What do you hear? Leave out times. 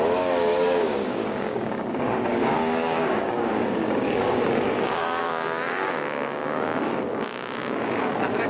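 Several motorcycle engines running and revving at once in a dense, overlapping din.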